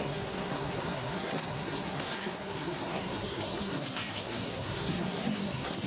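Food frying and sizzling in hot oil: a steady hiss with a few faint clicks, over a low steady hum.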